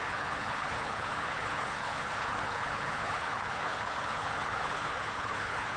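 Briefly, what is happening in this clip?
New Holland CR10.90 combine harvester cutting and threshing wheat, a steady machinery drone mixed with the engine of the John Deere tractor pulling a grain cart alongside.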